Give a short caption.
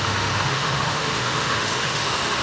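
Papdi, sewali and nimki made from maida dough deep-frying together in hot oil in a steel pan: a steady sizzle with fine crackling.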